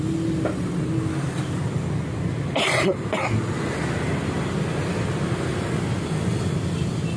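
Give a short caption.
Steady rumble of road traffic.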